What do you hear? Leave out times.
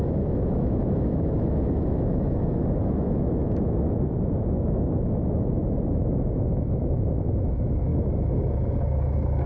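Motorcycle riding at road speed: a loud, steady rush of wind over the microphone with the engine running underneath.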